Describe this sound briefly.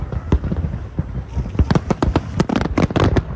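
Large fireworks display.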